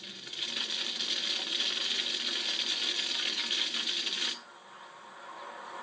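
Dense, fast metallic rattling that stops abruptly about four and a half seconds in, leaving a fainter background.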